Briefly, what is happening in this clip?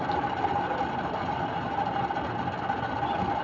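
Steady machine-like hum with a constant mid-pitched tone running under it.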